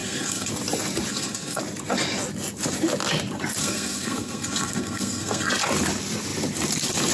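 Scattered small clicks and rustles as a VW clutch cable is slid up and out of its mount by gloved hands, with a louder one about five and a half seconds in.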